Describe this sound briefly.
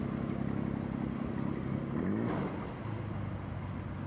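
Fire engine's diesel engine running as the truck pulls away close by. After a sudden cut it gives way to a quieter, steady engine hum.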